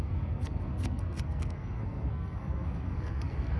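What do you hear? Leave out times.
Barber's scissors snipping hair over a plastic comb.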